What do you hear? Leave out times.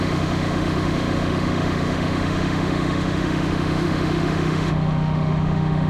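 Honda 2.3 hp four-stroke single-cylinder outboard motor running, pushing a kayak along, with water rushing past.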